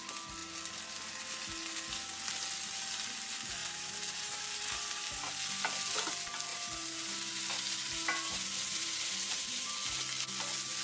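Sweet corn, capsicum, peas and onion sizzling as they fry in butter and oil in an aluminium pan, stirred with a spatula that scrapes and knocks on the pan a few times. Some steady held tones sit underneath the sizzle.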